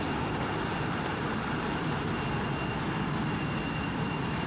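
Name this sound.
tram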